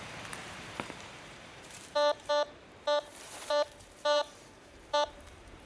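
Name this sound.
metal detector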